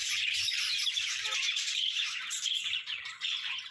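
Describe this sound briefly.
A flock of budgerigars chattering without pause: a dense, high-pitched mix of warbling, chirps and squawks from many birds at once.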